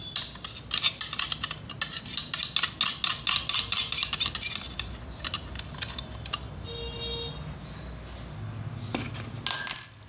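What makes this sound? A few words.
drill bit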